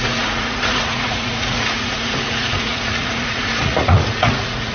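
Chopped tomatoes, peppers and onion sizzling as they sauté in a frying pan while being stirred with a silicone spatula, with two brief knocks about four seconds in.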